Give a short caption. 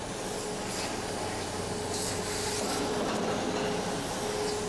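1 kW fiber laser cutting machine cutting lettering into steel sheet: a steady hiss of assist gas from the cutting head, dropping out briefly a few times as the head moves between letters.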